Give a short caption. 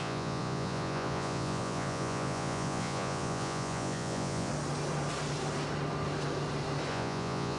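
Sawmill machinery running: a large circular headsaw cutting a log on a moving carriage, over a constant low hum, with short whines from the blade coming and going.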